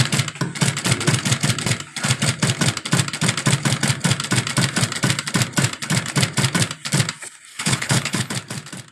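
Industrial sewing machine running, its needle stitching through layered nylon webbing with a rapid, steady clatter. It drops out briefly about seven seconds in, starts again and stops just before the end.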